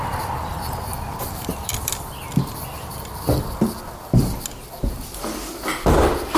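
Footsteps on a hard bare floor: a string of short thuds and scuffs, the loudest about six seconds in, after a soft steady hiss at first.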